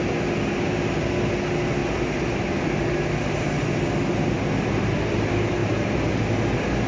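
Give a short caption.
Steady, loud roar of a regenerative aluminium melting furnace running, its gas burners and combustion-air blowers going without a break, with a constant hum underneath.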